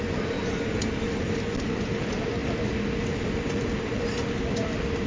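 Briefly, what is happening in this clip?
Steady cabin noise inside a taxiing Boeing 787: engine and air-system rumble with a steady hum.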